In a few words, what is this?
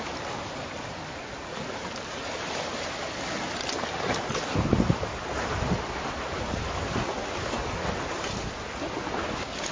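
ocean waves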